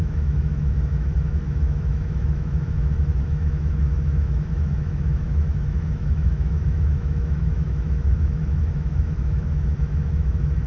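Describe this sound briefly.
Steady cabin noise inside a Boeing 787-9 taxiing: a deep rumble from the engines at idle and the wheels rolling on the taxiway, with a thin steady hum above it.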